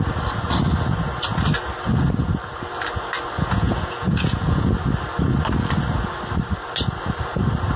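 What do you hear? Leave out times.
Close-up eating sounds: many sharp clicks and cracks as a boiled claw's shell is broken and picked apart by hand, over wet chewing and lip smacking.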